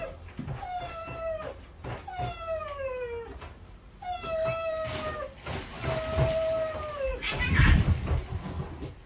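Dog whining in five long, high calls, each falling in pitch: it whines because it is kept away from its owner. A loud thump about seven and a half seconds in.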